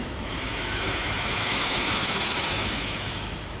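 One long, slow, deep inhale through the nose, a hiss that swells and then fades over about three and a half seconds, paced to a count of eight as part of Kundalini long deep breathing.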